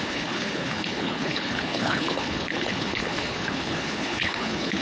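Shallow lake water lapping and trickling around a hand and a pike held at the surface, with a scattering of small drips and plops.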